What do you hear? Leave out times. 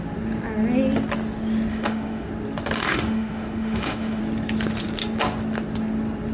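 A deck of oracle cards being shuffled and handled on a table: irregular sharp clicks and taps.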